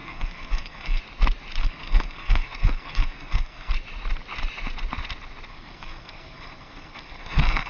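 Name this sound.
footsteps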